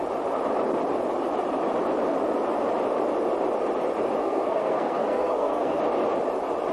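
Steam train running at speed: a steady rushing sound with no separate exhaust beats standing out.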